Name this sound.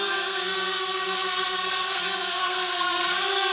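quadcopter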